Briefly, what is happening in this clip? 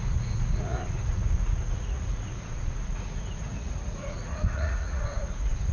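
Steady high-pitched drone of insects.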